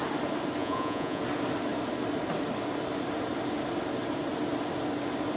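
Steady room tone of a large hall, a low even hum such as ventilation, with one faint click near the start.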